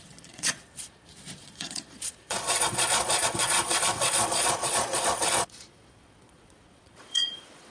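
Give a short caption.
Brass wire brush scrubbing rust and caked dirt off the metal body of a machine-gun table lighter in fast, even strokes. There is a long stretch of brushing and a shorter one later.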